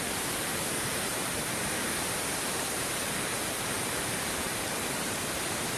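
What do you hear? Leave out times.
Jet dragster's turbine engine running steadily: a loud, even rush with a thin high whine on top.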